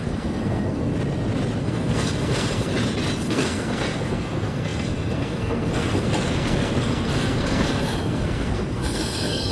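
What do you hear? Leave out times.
Double-stack intermodal freight train's container-laden well cars rolling steadily past, wheels clattering over the rails.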